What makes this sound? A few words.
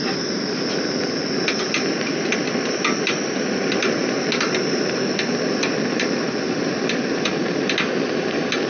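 blowtorch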